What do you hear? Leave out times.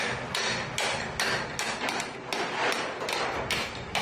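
Hammer blows on a steel chisel cutting stainless steel sheet along a steel template frame.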